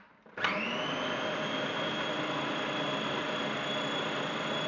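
A Kenwood food processor is switched on about half a second in. Its motor spins up with a brief rising whine, then runs steadily, grinding roasted peanuts into a thick, oily paste.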